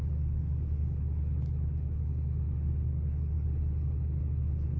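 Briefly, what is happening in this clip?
Steady low rumble of road and engine noise heard from inside a moving vehicle, even in level throughout.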